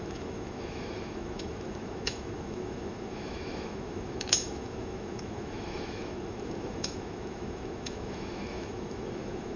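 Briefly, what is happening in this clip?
Small metal clicks of steel tweezers and a pick working parts out of a Bowley lock's brass cylinder plug during disassembly.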